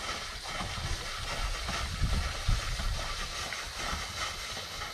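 Small Worthington-style steam water pump running and pumping well, with a steady hiss of escaping steam over uneven low thuds.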